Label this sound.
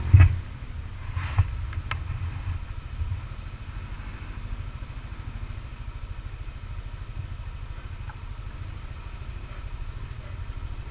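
vehicle horn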